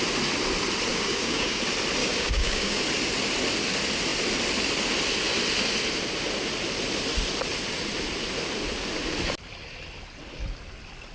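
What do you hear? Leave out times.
Small waterfall, a thin fall of water, splashing steadily into its plunge pool.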